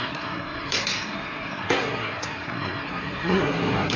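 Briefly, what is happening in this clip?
Metal cooking utensil clicking and clinking against cookware, several sharp clicks over a steady hiss.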